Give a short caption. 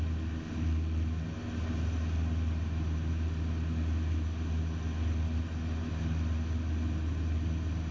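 Single-engine piston light aircraft's engine and propeller running steadily in flight, a low, even hum heard from inside the cockpit.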